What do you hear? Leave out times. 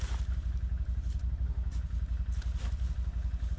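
ODES 650 ATV engine idling steadily, with scattered clatter and cracks of wood and branches being shifted by hand.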